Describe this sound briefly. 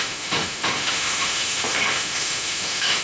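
Pork ribs sizzling as they fry in a frying pan, with frequent clicks and scrapes from a spatula stirring and turning them in the pan.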